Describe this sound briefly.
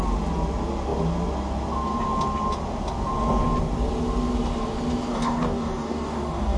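Komatsu PC160 excavator's diesel engine and hydraulics working under load, heard from inside the cab. The steady engine note runs under tones that shift in pitch as the boom and bucket move.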